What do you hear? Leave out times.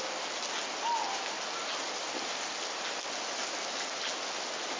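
Steady rain falling, an even hiss of drops on the river and the grass, with scattered sharper ticks of single drops.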